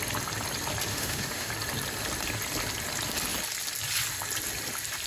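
Chicken and pea curry simmering quietly in a wok over a low flame, a steady soft sizzle and bubble of the sauce. A short scrape of the spatula in the pan comes about three and a half seconds in.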